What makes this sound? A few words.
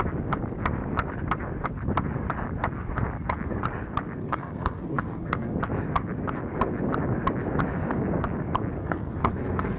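horse hooves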